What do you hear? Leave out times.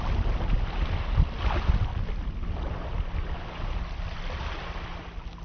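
Wind buffeting the microphone in a constant low rumble.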